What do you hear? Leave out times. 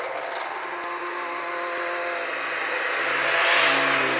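Minislalom race car engines at high revs, rising and falling through gear changes as the cars drive the course.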